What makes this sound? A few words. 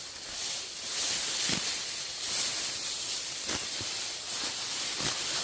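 hiss and insects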